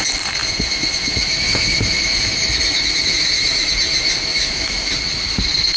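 Steady chorus of insects: a high, fast-pulsing trill with a fainter tone below it, swelling louder near the end. A few soft knocks are heard.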